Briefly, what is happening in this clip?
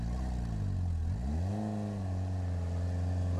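Off-road buggy's engine revving hard under load, its pitch dropping and climbing again several times as it tries to climb a steep loose-dirt slope, tyres digging in.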